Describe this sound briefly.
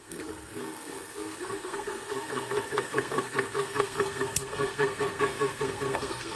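Antique Wimshurst machine being hand-cranked.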